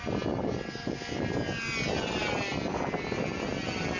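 Radio-controlled model airliner making a low pass overhead. Its motor drone grows louder, then its pitch falls as it goes by and away.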